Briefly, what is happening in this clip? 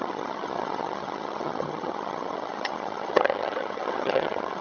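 Aerial fireworks shells bursting: sharp bangs at irregular intervals, some coming in quick clusters, over a steady background noise.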